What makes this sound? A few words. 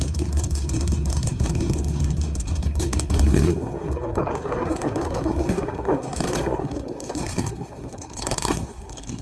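car engine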